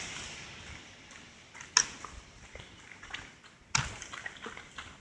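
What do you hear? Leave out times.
Footsteps on a gravel track.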